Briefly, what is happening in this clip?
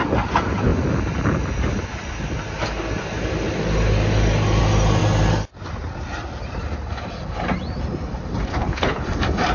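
JCB 3DX backhoe loader diesel engines running and working their hydraulic arms while digging a pipeline trench and handling pipe, heard across several cuts.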